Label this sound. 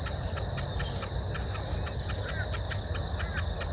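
insects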